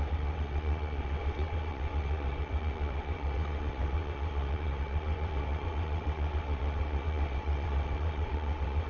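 Room tone: a steady low hum with faint background hiss and no distinct events.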